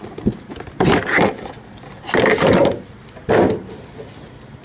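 Cardboard retail box being handled and opened: the inner box slid out of its printed sleeve and its lid lifted, in three short bursts of cardboard rubbing and knocking. The last, a sharp knock about three and a half seconds in, is the loudest.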